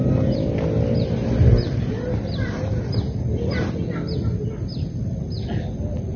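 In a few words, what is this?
bird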